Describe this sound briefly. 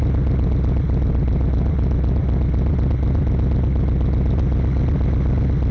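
Yamaha XVS1300 V-twin motorcycle engine running steadily on the move.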